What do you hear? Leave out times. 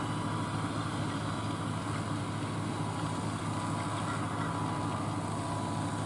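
John Deere 8R tractor's diesel engine running steadily under load as it pulls a 16-row planter, a constant low hum with no change in pitch.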